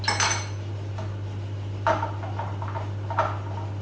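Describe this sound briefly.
Small drinking glasses and cutlery clinking on a kitchen counter as they are handled.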